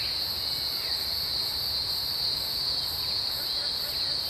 Zhonggua Rd., 桃米里, Puli Township, Taiwan - Cicada and Bird sounds
Cicada sounds, Bird calls, Frog chirping, Early morning
Zoom H2n MS+XY